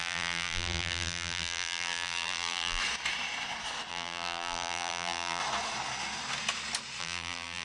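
Battery-powered Plarail toy Shinkansen running on plastic track: its small electric motor and gearbox whir, with a rattling clatter from the wheels on the track, getting fainter over the second half. A brief low thump about half a second in.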